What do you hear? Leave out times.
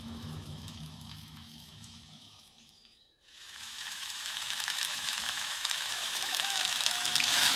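Spaghetti and meatballs in a creamy sauce being stirred and tossed with a utensil in a nonstick frying pan: quick clicks and scrapes over a low sizzle.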